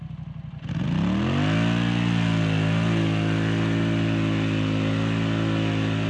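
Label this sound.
ATV engine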